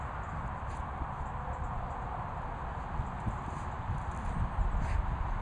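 A golden retriever rolling and wriggling on her back in grass, her body scuffling and knocking against the ground, over a steady low rumble.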